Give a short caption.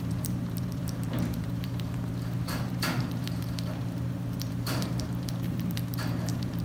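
A tree squirrel chewing a ripe banana: irregular small clicks and smacks of its mouth on the soft fruit, over a steady low hum.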